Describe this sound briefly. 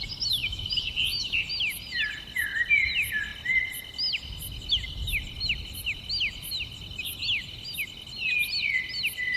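Nature ambience of crickets trilling steadily and birds chirping in quick, overlapping calls.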